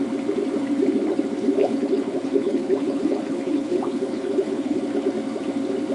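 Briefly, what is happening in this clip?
Steady bubbling and trickling of an aquarium's circulating water, with a faint steady hum.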